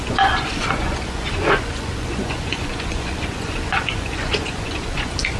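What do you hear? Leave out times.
Scattered sharp clicks and taps of a wooden spoon against dishes as seafood-boil sauce is spooned over rice and crab.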